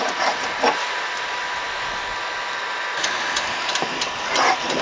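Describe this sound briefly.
Hot-air heat gun blowing steadily while a scraper strips old paint or varnish off a wooden yacht deck, with bursts of quick rasping scrapes.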